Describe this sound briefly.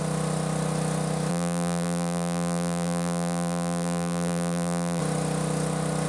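Portable gasoline-engine water pump running at a steady speed while it pumps a swamped boat out, its discharge jet gushing over the side into the water.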